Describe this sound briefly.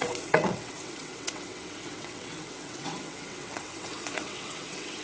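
Chopped onions and curry leaves sizzling in hot oil in a kadai, with a spatula scraping and clicking against the pan as they are stirred.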